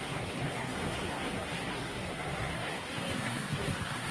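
A vehicle driving through deep floodwater: a steady rushing of water sprayed and pushed aside by its wheels, over the low rumble of the vehicle.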